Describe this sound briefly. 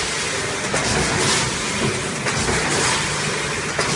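Packaging-strap production line machinery running steadily.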